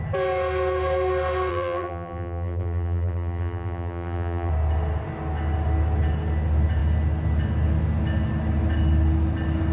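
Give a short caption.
Train air horn sounding a series of blasts: a long blast broken by a short one.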